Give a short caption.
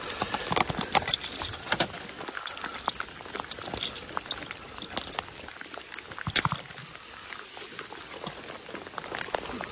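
Rain pattering on the water and the kayak, with metallic clicks and clinks from fishing pliers and a lip-grip tool being handled.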